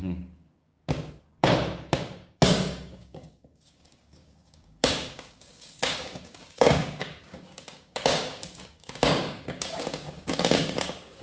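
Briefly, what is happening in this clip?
A pointed metal tool tapping and knocking on glazed ceramic floor tiles in a long series of irregular knocks. The floor is being sounded for hollow spots where the tiles have come loose from the bed beneath.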